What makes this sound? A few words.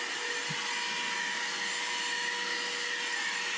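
vacuum cleaner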